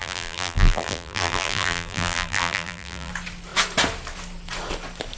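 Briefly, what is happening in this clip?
Handling noise as a backpack is shouldered and a hand-held camera is picked up and carried: irregular rustles, clicks and knocks.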